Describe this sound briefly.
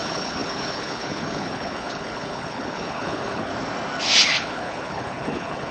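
Union Pacific double-stack container train rolling past, its wheels squealing: a thin high squeal runs throughout.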